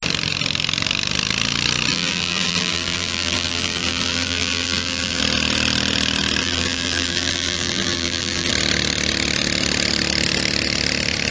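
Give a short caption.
Small garden-tractor engine running hard during a tractor pull, in three cut-together stretches.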